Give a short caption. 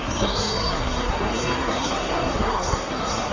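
Cloud-forest ambience with birds calling.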